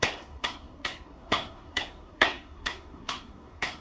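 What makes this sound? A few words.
ice chipping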